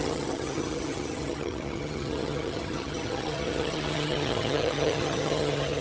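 Steady rumble of a passenger train, with a constant machine hum running under it.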